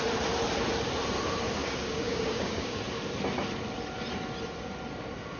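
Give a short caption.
Meitetsu 5000 series electric train pulling out and passing close by. Its traction motor whine rises in pitch as it gathers speed, and its wheels click over the rail joints.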